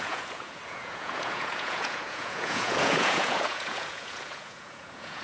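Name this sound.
ocean waves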